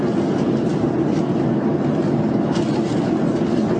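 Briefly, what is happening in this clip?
Loud, muffled, steady rumbling noise, strongest in the low-middle range, with no distinct events: the ambient noise on a screen-recorded UFO video, which could be jet cockpit noise or the ambient noise of a ship where the screen was recorded.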